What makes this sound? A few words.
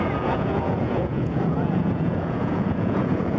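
roller coaster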